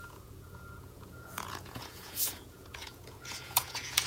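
A picture book being handled: a few faint paper rustles, more of them near the end, over a low steady hum of room tone.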